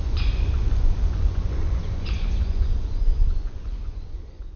Morasko Nature Reserver, path - jet
roar of a military jet plane spreading over the forest.
Poznań, Poland, 13 February 2015